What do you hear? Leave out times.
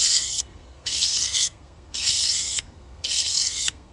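Knife edge stroked along abrasive sandpaper wrapped tight on a flat block, about fifteen scraping strokes alternating between the two sides of the blade. Each stroke is a hiss with a short pause after it, the strokes getting shorter and more even as they go.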